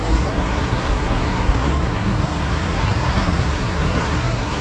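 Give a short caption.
Steady noise of road traffic passing.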